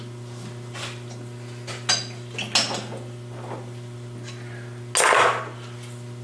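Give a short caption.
Irregular metallic clanks and knocks as a steel bar is handled and set in a lathe's four-jaw chuck.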